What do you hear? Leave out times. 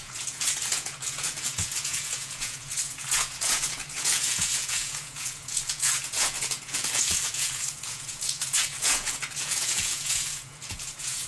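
Clear plastic cellophane wrapping crinkling and crackling as hands handle and tear it off a trading card box, with many small sharp crackles throughout.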